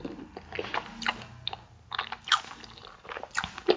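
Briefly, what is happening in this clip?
Close-miked biting and chewing of a fish-shaped wafer ice cream sandwich (a spicy Samanco): crisp crunching of the wafer shell.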